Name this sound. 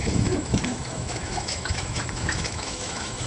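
puppy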